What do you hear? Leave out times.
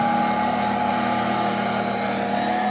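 Radio-controlled scale Sopwith biplane in flight.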